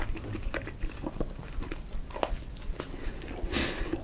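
Close-miked chewing of pizza, with small clicks of the mouth and a short crunch about three and a half seconds in.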